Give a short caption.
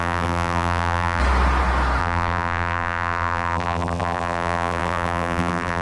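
Twin-engine jet airliner on final approach with gear down, its engines giving a steady jet noise over a low rumble.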